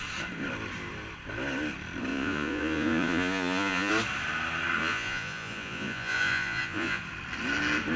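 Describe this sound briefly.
Dirt bike engine revving up and falling back again and again as the rider goes through the gears on a motocross track, with wind rushing over the helmet-camera microphone.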